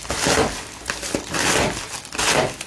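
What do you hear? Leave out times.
Plastic bubble wrap crinkling and crackling as it is handled and cut open with a knife, with irregular sharper snaps and rustles of varying loudness.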